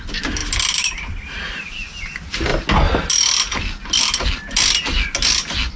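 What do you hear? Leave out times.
Hand tools working the strut top-mount nut of a Citroen Ami's front McPherson strut.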